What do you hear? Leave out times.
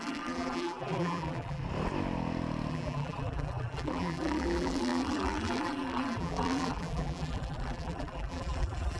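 Motocross dirt bike engine revving up and falling back over and over as the bike accelerates, shifts and slows around the track, heard from on board.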